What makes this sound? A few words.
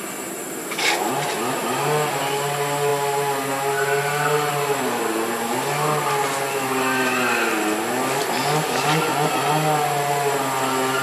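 melody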